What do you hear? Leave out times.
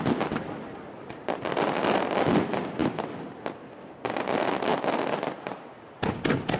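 An aerial fireworks display firing a rapid, near-continuous barrage of bangs and crackling bursts, easing off in a few brief lulls between the volleys.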